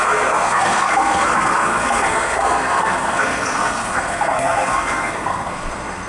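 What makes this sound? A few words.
water sound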